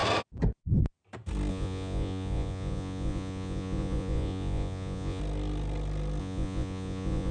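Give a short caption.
Espresso machine at work.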